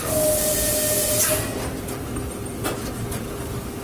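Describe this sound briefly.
Electric train running on the rails, heard from the driver's cab: a steady rumble and hum.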